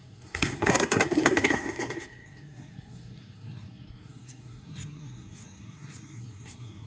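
A BMX bike hitting concrete, with a loud metallic clatter and rattle of many quick impacts lasting about a second and a half, starting about half a second in.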